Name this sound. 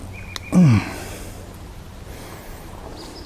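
grunt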